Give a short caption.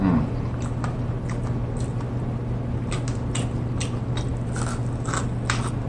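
Close-miked chewing and biting of crispy fried chicken: irregular crunchy bites and wet mouth clicks.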